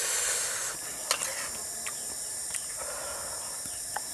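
Steady high-pitched drone of insects, with a few light clicks of a spoon against an enamel plate and a brief rustling noise in the first second.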